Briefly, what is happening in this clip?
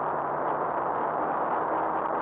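Rally car's engine running hard inside the cabin under a loud rush of wind and road noise.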